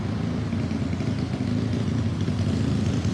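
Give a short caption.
Boeing 737-800 jet airliner passing high overhead.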